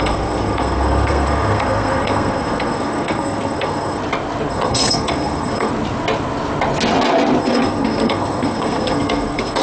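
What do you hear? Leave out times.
Pendulum wall clock ticking steadily.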